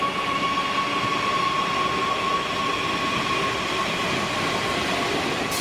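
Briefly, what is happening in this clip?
Adelaide Metro 4000 series Bombardier electric train running out along the platform, a continuous rumble of wheels on rails under a steady high whine.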